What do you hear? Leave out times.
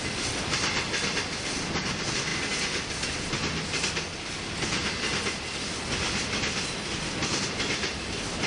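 Intermodal freight train's trailer-on-flatcar cars rolling past: a steady rumble of steel wheels on rail with a clickety-clack of the wheels over rail joints.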